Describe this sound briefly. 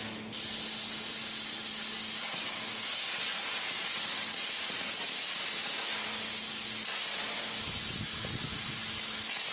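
Arc gouging of a steel plate joint: a loud, continuous crackling hiss of the arc and air jet blowing out molten metal.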